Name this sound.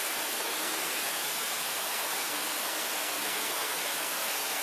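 stream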